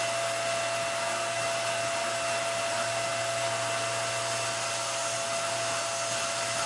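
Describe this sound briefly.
RF45 CNC mill conversion's spindle running at about 6800 RPM while a 1/8-inch cutter mills the front 3D lightening panels of a 1911 pistol slide: a steady whine with a hiss over it, unchanging throughout.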